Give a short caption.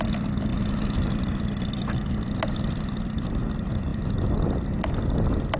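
Moki 250cc radial engine in a large-scale model Focke-Wulf Fw 190, running steadily at low taxiing throttle with a low, even beat. Four sharp clicks are heard over it.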